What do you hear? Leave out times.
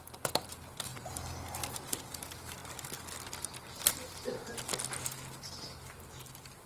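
Scattered sharp clicks and rattles of plastic Technic parts being handled as a disc harrow attachment is fitted to a brick-built tractor model and the model is lifted, over a low steady hum.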